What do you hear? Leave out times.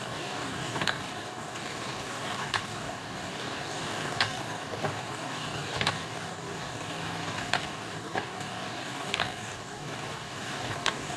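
Range ball striper running: its roller chains, driven by a variable-speed DC motor, make a steady clattering noise.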